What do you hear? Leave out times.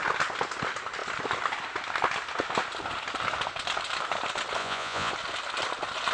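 Brush fire burning through dry undergrowth and palm fronds, crackling steadily with many sharp pops over a continuous hiss.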